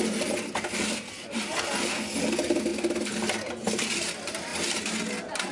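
Antweight combat robots fighting: small electric drive motors whirring while the robots' bodies and wheels clatter and knock against each other, the arena floor and the walls.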